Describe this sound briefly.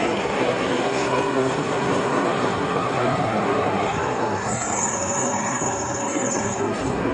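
City transit buses running and pulling through a bus station, their engines and tyres making a steady, dense noise.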